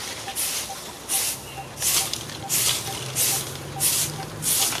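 Insects calling in rhythmic pulses of high, hissing buzz, about three pulses every two seconds. A faint, quick repeated pip sounds underneath.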